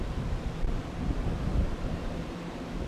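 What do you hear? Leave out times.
Several carpet air movers and a Phoenix dehumidifier running together for water-damage drying: a loud, steady rush of blowing air over a low hum.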